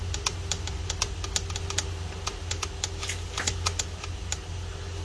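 Keys on a MacBook Pro A1502's scissor-switch keyboard being tapped repeatedly: irregular light key clicks, about four a second, that stop about a second before the end, over a steady low hum.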